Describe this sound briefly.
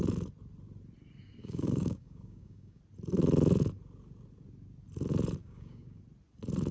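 An American Shorthair tabby cat purring as it dozes.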